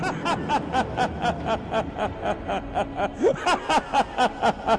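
A man's villain laugh, a long, rapid run of 'ha-ha-ha' at about four or five beats a second: the demon Mahishasura gloating at being made immortal.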